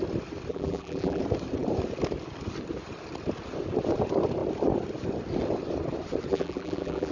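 Wind buffeting the microphone over the rumble and irregular rattling of a bicycle rolling along rough tarmac.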